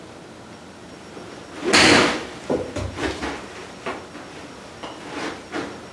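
A single sharp crack of a golf iron striking a ball off a hitting mat into a practice net, followed by several softer knocks and taps over the next few seconds.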